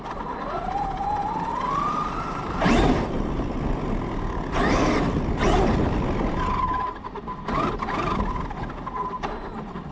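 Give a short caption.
Large RC car's motor and drivetrain whining, the pitch rising and falling with throttle and speed, over the rumble of its tyres on paving and snow.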